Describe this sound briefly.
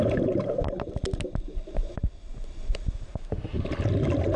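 Scuba diver breathing through a regulator underwater.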